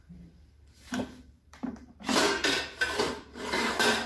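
Hard plastic scraping and rubbing as the basket drawer of a new Black+Decker air fryer is worked open, in several strokes with a sharp clack a little before the end.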